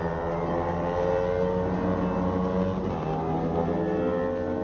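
Racing motorcycle engines running loud at high revs on the circuit, rising in pitch over the last couple of seconds as they accelerate.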